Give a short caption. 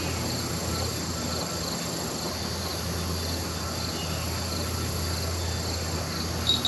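Steady insect chorus, an even high-pitched buzz, over a low steady hum.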